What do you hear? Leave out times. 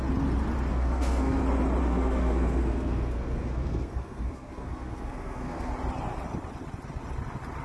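Wind buffeting the microphone, a steady low rumble, over road traffic noise from a car at a junction.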